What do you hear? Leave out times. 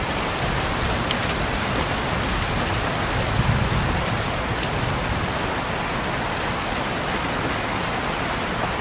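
Steady rain, an even hiss with a few faint ticks of drops.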